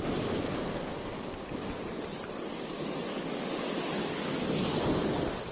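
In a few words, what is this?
surf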